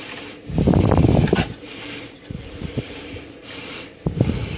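Heavy breaths close to the microphone, with a loud exhale about a second in and another starting near the end, and a few small clicks in between.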